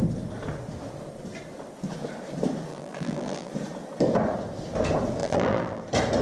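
Irregular footsteps, scuffs and knocks of people walking in over a concrete floor strewn with loose boards and debris, busier in the second half.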